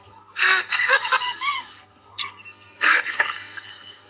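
Someone laughing in two short bursts, about half a second in and again around three seconds in.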